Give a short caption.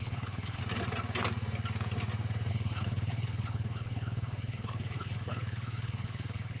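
Quad bike (ATV) engine running steadily as it drives off over rough ground towing a trailer, slowly growing quieter.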